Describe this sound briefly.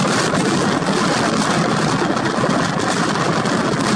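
Running noise of a moving passenger train heard from an open coach doorway: steady wheel-on-rail rumble mixed with rushing wind.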